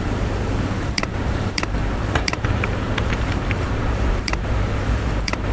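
Computer mouse button clicks: about seven sharp single clicks, irregularly spaced, over a faint low hum.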